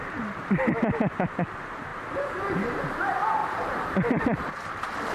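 Men laughing and yelping in bursts over a steady rush of water.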